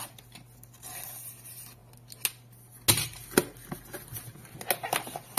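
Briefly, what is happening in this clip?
Hands unwrapping and opening a cardboard tablet box: plastic wrap crinkles and tears and cardboard rustles and slides, in irregular bursts. The lid comes off, and there are a few sharp knocks as the box is handled.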